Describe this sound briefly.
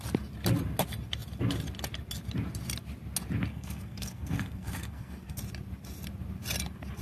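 Small metal hand trowel scraping and pushing loose, stony soil, with irregular gritty scrapes and clicks of pebbles.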